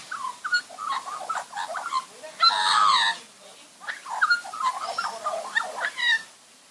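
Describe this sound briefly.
Young Australian magpie singing.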